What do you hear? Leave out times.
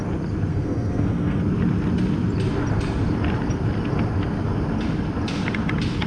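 Steady engine and road noise from the moving vehicle carrying the camera.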